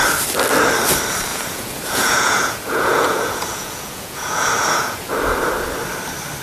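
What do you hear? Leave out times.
Heavy breathing close to the microphone from a hiker climbing a steep slope.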